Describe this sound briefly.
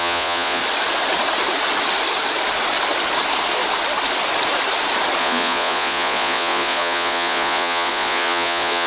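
Steady rush of running water in a fish tank.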